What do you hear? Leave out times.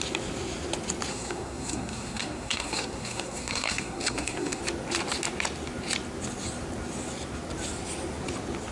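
A paper sheet being folded and creased by hand.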